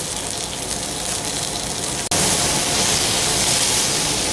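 Pork sizzling on a hot grill: a steady hiss that turns abruptly louder a little over two seconds in.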